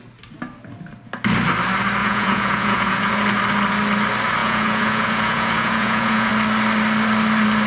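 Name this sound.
blender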